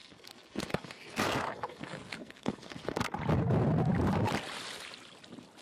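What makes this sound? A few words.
water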